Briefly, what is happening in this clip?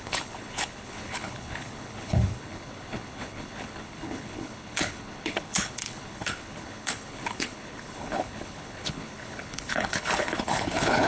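Slime being mixed and worked by hand: scattered sharp sticky clicks.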